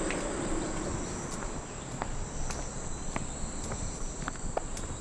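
Insects shrilling steadily in one high, even tone, with scattered footsteps and light clicks.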